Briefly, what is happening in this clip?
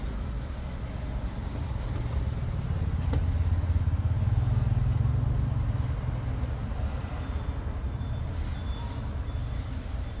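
Kitchen knife slicing an onion on a wooden cutting board.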